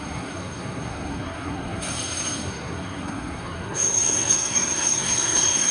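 Steady machine hum, then about four seconds in the circular saw blade of an aluminium cutting machine starts cutting aluminium profile with a sudden, loud, steady high-pitched screech.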